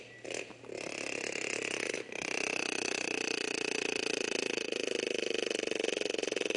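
Beyblade spinning top with a metal wheel whirring on a bare wooden table, its tip scraping the wood. It sounds uneven at first, then from about two seconds in settles into a steady, fast buzzing whir.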